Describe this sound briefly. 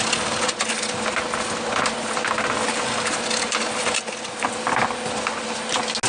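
Rag and paper towel rubbing and handling over the cast aluminium housing of a vintage Porter-Cable belt sander.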